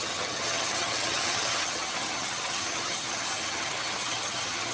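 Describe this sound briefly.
Rotary bottle unscrambler running steadily: a continuous hum and whir from the drive, with small plastic bottles sliding and lightly knocking against the turning bowl and guides.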